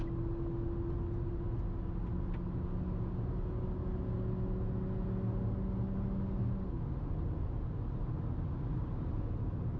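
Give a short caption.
Beijing X7 SUV heard from inside the cabin on the open road: a steady road and tyre rumble under the engine's drone.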